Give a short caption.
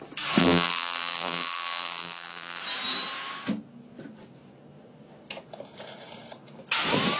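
Angle grinder grinding steel in several bursts with short pauses between them, its motor whining under load.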